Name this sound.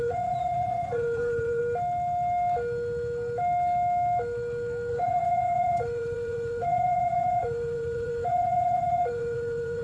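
level crossing alarm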